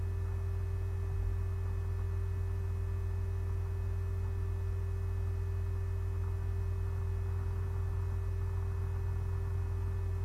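Steady low electrical hum with a faint higher tone and light hiss, unchanging throughout.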